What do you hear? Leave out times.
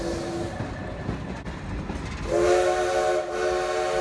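Steam locomotive chime whistles. A multi-note whistle sounds three long blasts over the rumble and clatter of a moving train.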